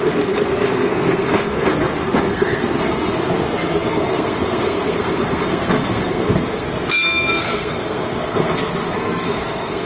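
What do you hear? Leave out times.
Electric streetcars rolling slowly along the tracks with a steady rumble and motor hum.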